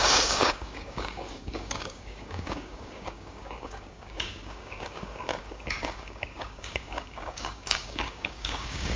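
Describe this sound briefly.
People chewing and biting into ssam, fresh lettuce and perilla-leaf wraps filled with duck bulgogi and rice.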